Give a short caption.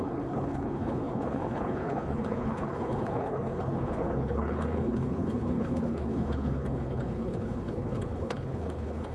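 Vehicle driving: a steady engine hum and road noise, the engine's low note stepping up and down now and then, with scattered light ticks and rattles.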